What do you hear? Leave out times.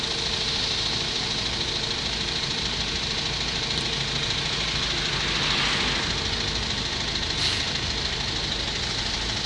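City bus engines idling at a stop with street traffic running steadily behind.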